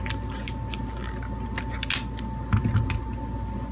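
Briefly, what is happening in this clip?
Scattered light clicks and taps of a smartphone being handled and set down on a rubber repair mat, with a few sharper knocks, over a steady whine and low hum.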